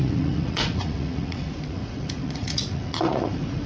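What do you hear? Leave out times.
A few sharp clicks and light knocks as a small circuit board and its ribbon-cable plugs are handled.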